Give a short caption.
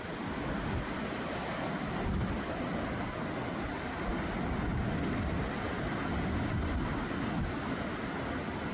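Ocean surf breaking and washing in.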